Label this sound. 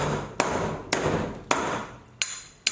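knocking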